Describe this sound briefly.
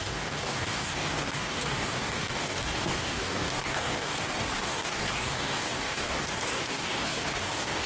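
Steady rain, with single drops ticking sharply on a nearby surface.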